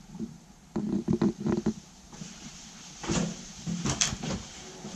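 Irregular footsteps and knocks on the metal floor and fittings of an empty railway passenger car, with a sharp click just past four seconds in.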